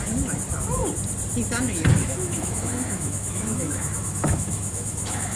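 A steady, high-pitched insect chorus, pulsing evenly, with a single sharp knock about one and a half seconds in.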